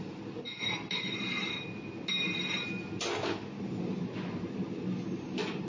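A metal spatula scraping and clinking against a steel cake turntable while smoothing whipped cream frosting. There are two ringing metallic scrapes about a half and two seconds in, then a sharp clink and a lighter one near the end.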